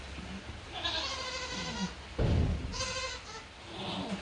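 Doe goat in labour bleating loudly while straining, two long wavering cries about two seconds apart, with a dull thump between them.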